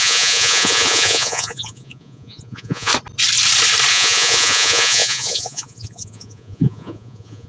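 Olive-curing brine pouring from a large glass jar through a metal mesh strainer into a sink, in two pours of about two seconds each, with a short knock between them; the old bitter brine is being drained off the curing green olives. A few faint small clicks follow near the end.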